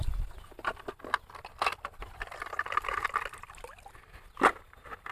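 Plastic toys being loaded into a toy dump truck: a string of irregular light clicks and knocks, with one louder knock about four and a half seconds in.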